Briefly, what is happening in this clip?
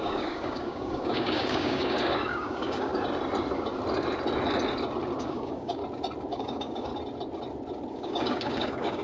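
Truck engine running while the cab rattles and jolts over a dirt road, heard from inside the cab, with a few louder surges of rattle and road noise.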